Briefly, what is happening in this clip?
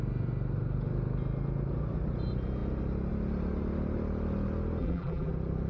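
Motorcycle engine running steadily while riding along a road, under a steady rush of road noise.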